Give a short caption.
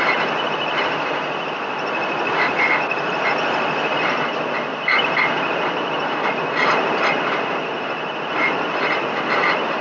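Steady road and engine noise of a car heard from inside the cabin.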